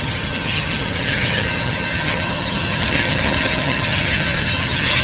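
Loaded coal train rolling past behind BNSF diesel locomotives: a steady rumble of engines and rail cars on the track.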